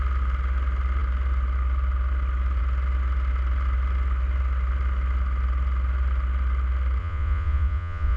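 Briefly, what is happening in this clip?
Paramotor engine and propeller of a powered paraglider running steadily in flight under the pilot's throttle.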